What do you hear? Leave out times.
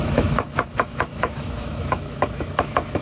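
Meat cleaver chopping braised pork carnitas on a plastic cutting board.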